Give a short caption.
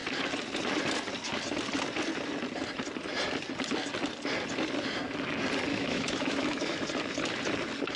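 Mountain bike rattling and clicking continuously as it rides over rough, chunky rock. Chain and frame clatter and tyres scrub on stone.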